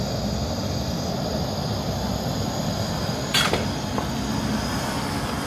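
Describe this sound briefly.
Bottled-gas hand torch burning with a steady hiss, its flame held on a clogged, soot-caked exhaust pipe to burn out the carbon deposits.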